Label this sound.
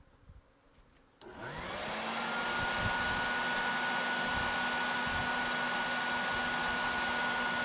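wet/dry vacuum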